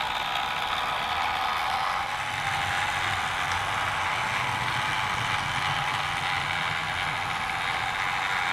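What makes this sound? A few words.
model vehicle motor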